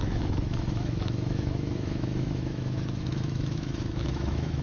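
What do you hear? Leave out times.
Motorbike riding through slow, congested street traffic: its engine running under a loud, steady rumble of road and wind noise.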